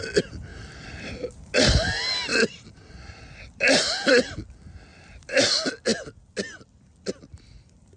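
A man coughing hard in repeated bouts, with throat clearing: about four loud fits roughly two seconds apart, then shorter coughs near the end.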